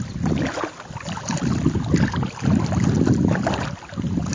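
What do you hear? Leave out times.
Wind buffeting a phone's microphone in uneven gusts, over calm, shallow sea water rippling gently at a sandy shore.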